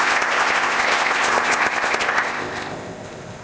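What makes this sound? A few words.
applause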